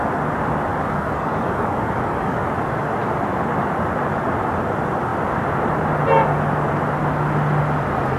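Airbus A380's four jet engines giving a steady, even roar as it climbs away after takeoff. A short car-horn toot cuts through about six seconds in.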